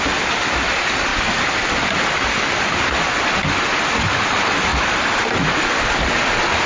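Steady rushing of a shallow stream flowing over rocks, with scattered sharp knocks from footsteps on the wooden boardwalk planks, the loudest about five seconds in.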